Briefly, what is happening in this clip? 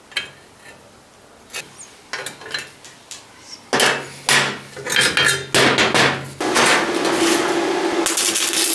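Metal parts clinking and knocking in several bunches of quick taps, as pieces of a metal stand are handled and fitted together.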